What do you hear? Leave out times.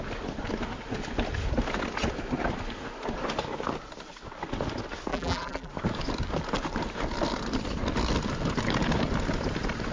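Mountain bike ridden down a rough, rocky trail: a continuous clatter and rattle of the frame, chain and tyres over the ground, with many sharp knocks and a couple of brief lulls.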